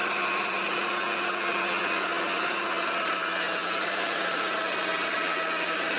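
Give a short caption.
John Deere 5090E tractor's diesel engine running steadily under load as its front blade pushes soil, its pitch wavering slightly.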